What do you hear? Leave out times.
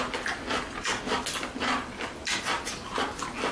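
Close-miked eating of a seafood boil: irregular wet smacks, sucking and clicks from mouths and sauce-covered fingers, with the crackle of crawfish and shrimp shells being handled.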